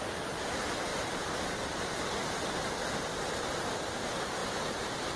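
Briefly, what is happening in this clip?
Steady loud roar of the Iguaçu Falls.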